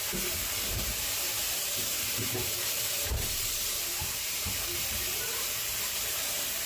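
Kitchen tap running water into a stainless steel pot of potatoes in the sink, a steady hiss that stops abruptly at the end, with a few knocks of the pot against the sink, the loudest about three seconds in.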